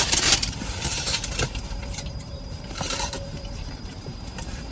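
Sandwich wrapper rustling and crinkling in two short bursts, at the start and about three seconds in, as a chicken biscuit is handled and bitten into, with a few faint clicks between.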